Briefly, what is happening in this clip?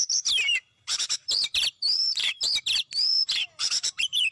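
Oriental magpie-robin (kacer) singing loudly and persistently.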